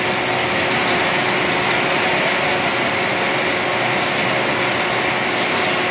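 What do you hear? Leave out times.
Maize silage baler-wrapper running steadily while a round bale is wrapped in stretch film: a constant mechanical drone with a steady whine and no breaks.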